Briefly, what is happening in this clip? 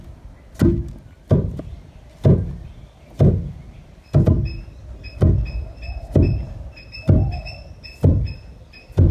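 A wooden pestle pounding soaked rice into flour in a deep wooden mortar.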